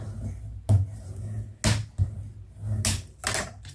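A few sharp clicks and taps, about four, as a bone folder and a strip of kraft cardstock are worked against a cutting mat while scoring the card.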